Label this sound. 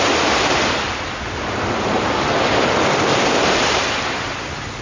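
ocean waves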